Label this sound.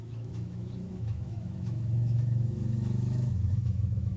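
vehicle engine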